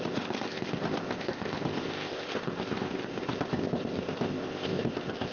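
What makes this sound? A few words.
fireworks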